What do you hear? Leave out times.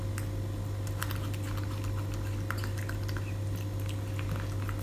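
A baby monkey chewing a strawberry: small irregular wet clicks and smacks, over a steady low hum.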